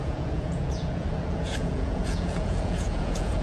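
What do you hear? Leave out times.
Small birds chirping in short high calls over a low steady rumble.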